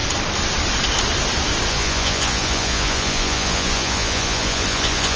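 Computer mouse clicking: four quick double-clicks at uneven intervals, over a steady hiss.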